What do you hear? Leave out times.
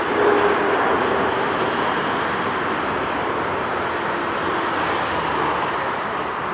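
Boeing 777-300ER's GE90 turbofan engines on final approach, a loud steady jet roar as the airliner flies low past, with an engine whine that slowly drops in pitch as it goes by.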